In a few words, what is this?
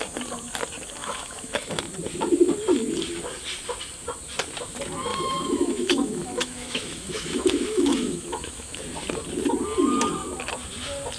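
dove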